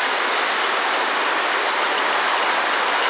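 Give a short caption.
Steady outdoor rushing hiss, even in level throughout, with no clear rumble or wheel noise standing out from it.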